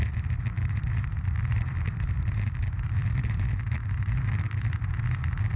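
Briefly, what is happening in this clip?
Close-up rumble of small wheels rolling on coarse track asphalt, steady and deep.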